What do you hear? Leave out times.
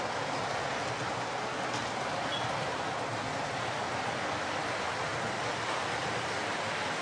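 Model trains, Class 43 HST sets among them, running round a model railway layout: a steady, even rushing whir of small motors and wheels on the track.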